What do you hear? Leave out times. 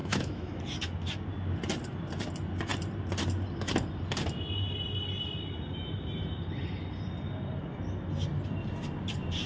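Bangles clinking in sharp, irregular clicks as long wet hair is shaken and rubbed dry with a cotton gamchha towel, over a low steady background hum.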